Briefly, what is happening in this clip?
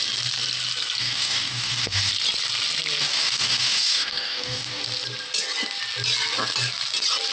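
Sliced onions going into hot oil in a kadai.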